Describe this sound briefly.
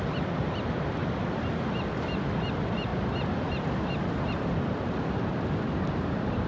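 Steady rush of surf and wind.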